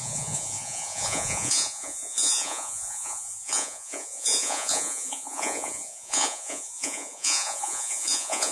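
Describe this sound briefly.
Cashew-shaped maida dough pieces deep-frying in hot oil in a metal kadhai, sizzling steadily, while a perforated metal skimmer stirs them, clinking and scraping against the pan in irregular sharp knocks.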